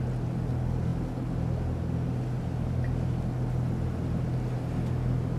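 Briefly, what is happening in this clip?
Motor yacht's engine running steadily under way: a constant low hum whose pitch does not change.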